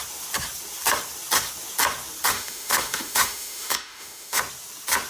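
Kitchen knife chopping cilantro finely on a cutting board: a steady run of sharp knocks as the blade strikes the board, a little over two a second, with one slightly longer gap about four seconds in.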